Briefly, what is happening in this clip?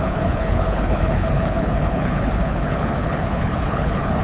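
Multi-unit diesel-electric freight locomotive consist running steadily as the train rolls slowly past, a continuous rumble with a faint high whine.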